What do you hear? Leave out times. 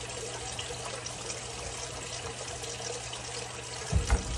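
Evaporated milk pouring from a can into a saucepan of white sauce while a whisk stirs it, over a steady low hum. A few knocks of utensils or the can.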